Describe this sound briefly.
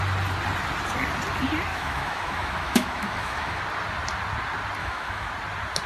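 Steady outdoor background noise with a low rumble, broken by a few sharp clicks.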